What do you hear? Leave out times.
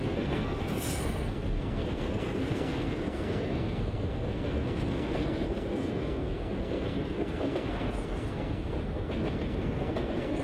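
Freight train of loaded flatcars rolling steadily past at close range: a continuous loud rumble of steel wheels on the rails.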